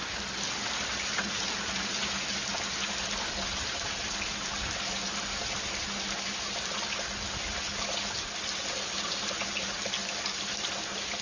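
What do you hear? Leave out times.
Heavy rain falling steadily in a downpour: an even hiss, with scattered drops ticking on nearby surfaces.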